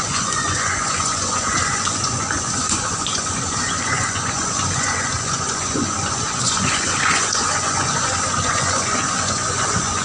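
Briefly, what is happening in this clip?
Potato rings deep-frying in a pan of hot oil: a steady sizzle, with a few sharp ticks as they are turned with a spatula.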